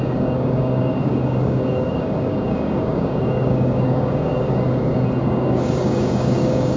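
Southeastern Class 395 Javelin electric multiple unit running slowly into the platform and drawing to a stop, with a low steady hum. About six seconds in, a sudden steady hiss starts and keeps going.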